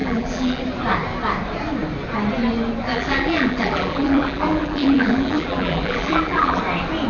Taipei city, Taiwan - inside the Airport
9 November, 12:52